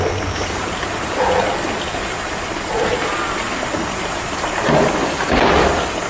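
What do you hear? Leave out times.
Steady rush of running water.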